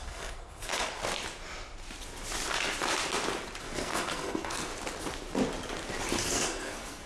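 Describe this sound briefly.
Footsteps and thumps of a person moving about quickly.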